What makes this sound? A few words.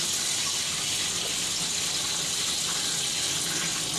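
pouring water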